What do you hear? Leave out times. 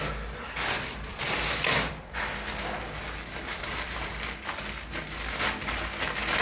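Sharp metallic clicks and clinks of an adjustable wrench on the chrome nut of a wall-mounted bath mixer as it is tightened onto its wall fitting, many in irregular succession.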